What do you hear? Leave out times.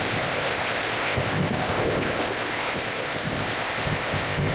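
Heavy rain pouring steadily.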